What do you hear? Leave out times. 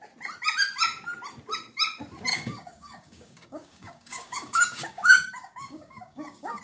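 A litter of St. Bernard puppies crying.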